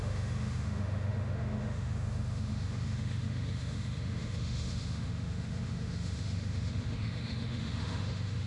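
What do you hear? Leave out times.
A Union Pacific diesel locomotive sounds its horn at a grade crossing in a series of long and short blasts over the heavy low rumble of its engine.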